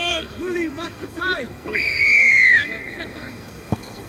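Voices calling out, then a single long referee's whistle blast for the kickoff, the loudest sound here, falling in pitch. A sharp knock follows near the end.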